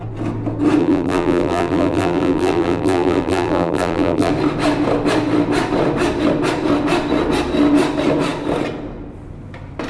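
A 12-inch back saw cutting a kerf down into the round tenon of a wooden stool leg, the slot that will take a wedge. It goes in quick, even strokes, about three a second, and stops about a second before the end. A single knock follows near the end.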